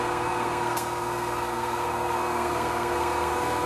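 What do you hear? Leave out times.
29-gallon air compressor running with a steady hum while a SprayIt LVLP spray gun sprays paint, its air hissing in passes.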